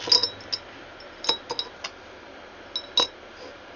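Scraps of copper and silver dropping into a graphite crucible, a series of sharp metallic clinks that ring briefly, the loudest about a third of a second in and just after three seconds. The crucible is being loaded for melting the metal into shibuichi alloy.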